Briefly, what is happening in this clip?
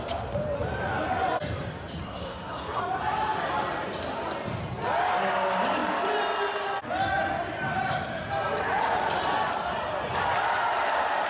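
A live basketball game in a large gym: a basketball bouncing on the hardwood court under a steady hubbub of crowd voices.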